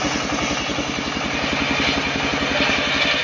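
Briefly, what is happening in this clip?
Engine of a circular-saw sawmill running steadily with a rapid, even chugging pulse.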